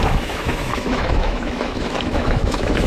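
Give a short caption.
Mountain bike being ridden over a rocky dirt trail: tyre noise with scattered rattles and knocks from the bike, and wind buffeting the microphone.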